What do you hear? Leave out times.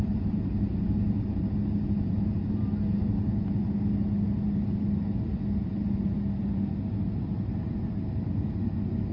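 Jet airliner cabin noise just after touchdown.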